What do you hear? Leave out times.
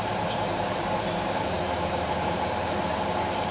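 Steady mechanical hum of reef aquarium pumps, its low tone shifting now and then.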